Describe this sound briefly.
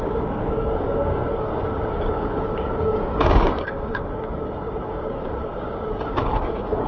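A bicycle in motion on a paved trail: a steady mechanical whir with a constant hum from the drivetrain and tyres, broken by a few brief louder rattles or bumps.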